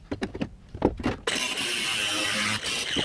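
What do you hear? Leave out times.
Cordless Milwaukee die grinder with a small cut-off disc trimming a steel repair panel for a car floor pan. It runs in several bursts with a steady high whine, spinning down in the short gaps between cuts.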